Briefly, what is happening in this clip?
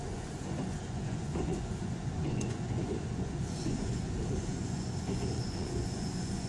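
Mugunghwa passenger train running, heard from inside the carriage: a steady low rumble of wheels on the rails.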